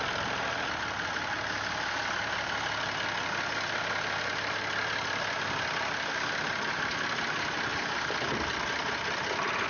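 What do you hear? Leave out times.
Massey Ferguson 135 tractor engine running steadily at idle, with small shifts in its note as the tractor is moved.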